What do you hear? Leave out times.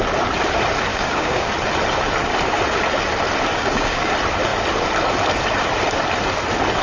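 Steady rushing of a waterfall.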